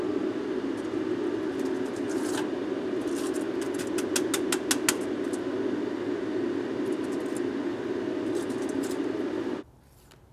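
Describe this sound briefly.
A Trotec laser cutter running as it cuts leather strap pieces.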